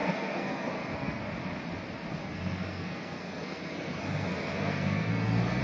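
Road traffic on a town street: a steady rush of tyre and traffic noise, with a car's engine hum coming in about halfway and growing louder toward the end as it drives up and past.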